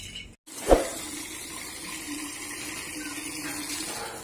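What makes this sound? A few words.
pouring liquid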